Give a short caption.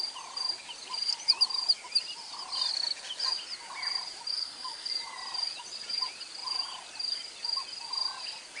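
Bushveld ambience.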